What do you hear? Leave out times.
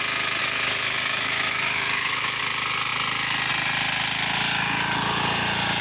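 Mini power tiller (power weeder) engine running under load as its rotary tines churn dry, dusty soil: a loud, steady mechanical clatter.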